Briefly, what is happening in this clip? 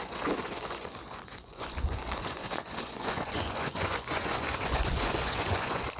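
Paper and plastic packaging crinkling and tearing as an item is unwrapped by hand.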